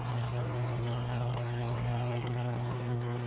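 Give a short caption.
A light aircraft's engine and propeller drone steadily, heard loud inside the cockpit over rushing air noise.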